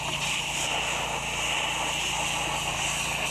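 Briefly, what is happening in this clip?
Fire hose stream spraying water onto a burning car, a steady hiss, with an engine running steadily underneath.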